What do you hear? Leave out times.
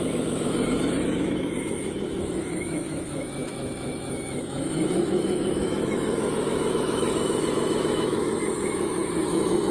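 Radio-controlled hydraulic wheel loader's motor running as it pushes into a dirt pile and lifts its bucket.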